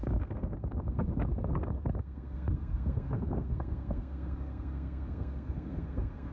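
Wind buffeting the microphone on a boat under way, in gusty low thumps. About one and a half seconds in it eases into a steadier low rumble.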